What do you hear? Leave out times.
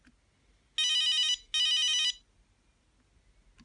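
Nokia 8210 playing short ringtone previews through its buzzer as its menu keys are pressed. A few soft key clicks.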